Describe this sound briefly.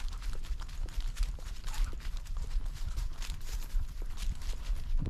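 A walking dog heard through a camera strapped to its harness: a steady run of knocks, scuffs and low rumble as the mount jostles with every stride, over the dog's footfalls.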